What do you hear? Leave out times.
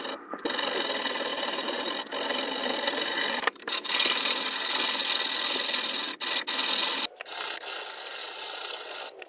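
Flat hand file rasping over a brass sprinkler hose nozzle from a 1930s Rain King, in repeated strokes with a few brief breaks.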